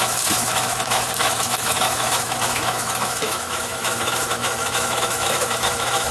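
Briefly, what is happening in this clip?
Frilled dragon crunching a cicada.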